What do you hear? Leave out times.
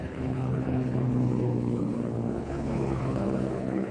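Road traffic on a wide city avenue: a steady noise of passing cars and motorcycles.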